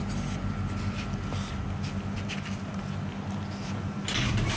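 Steady low hum of room machinery with faint scattered clicks and rustles. About four seconds in, a louder rustling begins.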